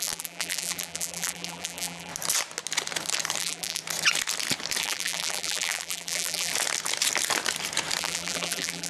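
Foil Pokémon card booster pack being torn open and handled: irregular crinkling and crackling of the wrapper that thins out near the end.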